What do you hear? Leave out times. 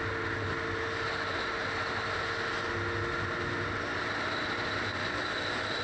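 Steady road noise inside a moving car at highway speed: tyres and wind rushing with a low engine hum underneath.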